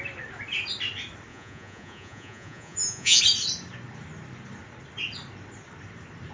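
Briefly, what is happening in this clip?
Caged oriental magpie-robin singing.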